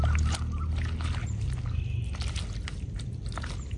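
Hands squelching through mud and small fish in a plastic basket half-sunk in shallow water, with small splashes and drips of water.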